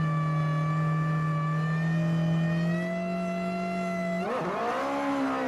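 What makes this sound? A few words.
race car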